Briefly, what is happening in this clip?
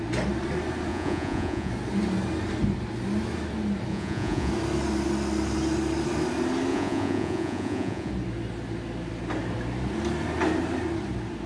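Forklift engine running and revving up and down as the truck drives and clamps cotton bales, with occasional knocks.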